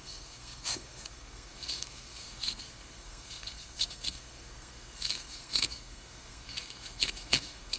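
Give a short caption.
Barbed felting needle stabbing repeatedly into wool roving over a foam pad.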